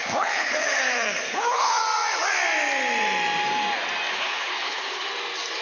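Ring announcer's drawn-out, bellowed call of a fighter's name, the voice swooping up and sliding down in long stretched syllables and ending on a held note about three and a half seconds in. A crowd cheers underneath.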